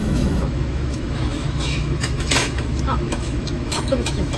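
Restaurant room noise: a steady low hum with indistinct background voices, and a few short clicks of tableware as someone eats noodle soup with chopsticks from a bowl.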